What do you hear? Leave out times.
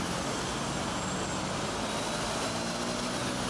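Road traffic noise: a steady hiss of vehicles on a busy road.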